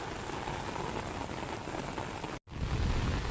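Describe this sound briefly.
Heavy rain falling steadily on wet paving and puddles, a dense, even hiss.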